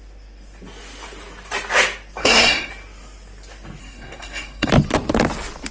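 Plate-loaded iron dumbbells set down on a concrete floor: a lighter knock, then one loud ringing metal clank about two and a half seconds in. Near the end comes a quick flurry of knocks and rubbing as the phone that is recording is picked up and handled.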